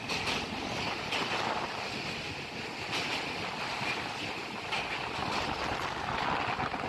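Wind blowing across the microphone, a rushing noise with low rumbling buffets that swells about six seconds in and again near the end.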